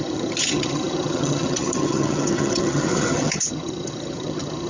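Small plastic model-kit parts clicking as they are handled and pressed together, a few light clicks with a louder sharp click a little past halfway.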